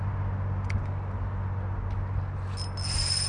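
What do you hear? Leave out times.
Steady low drone of highway traffic from a road right beside the creek.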